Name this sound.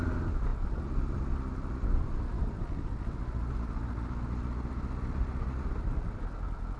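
motorcycle engine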